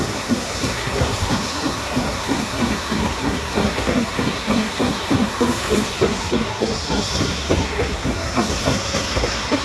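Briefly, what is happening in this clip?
LMS 8F 2-8-0 steam locomotive hauling a train of coaches, its exhaust beating in a steady, even rhythm over a hiss of escaping steam.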